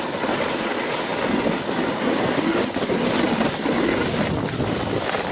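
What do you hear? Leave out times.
Sledge sliding fast down a snow run.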